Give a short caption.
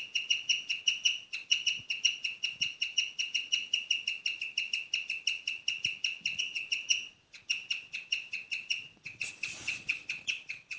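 Guinea pig chirping: a long, unbroken run of rapid, high, bird-like chirps.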